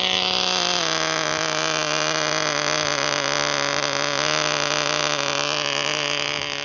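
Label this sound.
model engine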